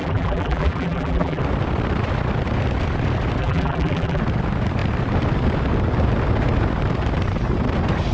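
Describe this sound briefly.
Daelim Daystar 125 cc V-twin motorcycle engine running at steady road speed, mixed with heavy wind noise on the microphone.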